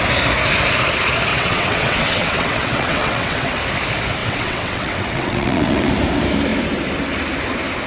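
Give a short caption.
A train running past on the rails.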